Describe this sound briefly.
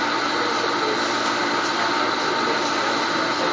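Steady background hum and hiss of room noise with a few faint constant tones, unchanging throughout.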